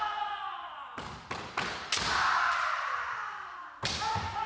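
Kendo sparring: sharp cracks of bamboo shinai strikes and thuds of stamping feet on a wooden floor, about five in quick succession, with long drawn-out kiai shouts between them, echoing in a large hall.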